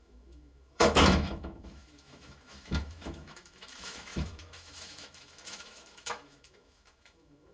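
A door shuts with a heavy thud about half a second in. After it come the crinkles and small clicks of a bouquet's clear plastic wrapping being handled.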